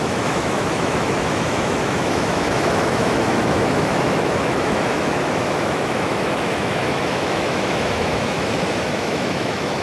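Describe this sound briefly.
Ocean surf breaking and washing up a sandy beach.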